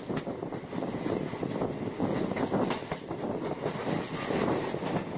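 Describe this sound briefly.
Passenger train running along the track, heard from inside the coach: a steady rumble with quick, uneven clicks of the wheels over the rails.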